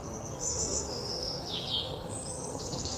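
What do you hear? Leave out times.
Birds chirping and singing outdoors: many short high calls and some fast trills, over a faint low rumble of background noise.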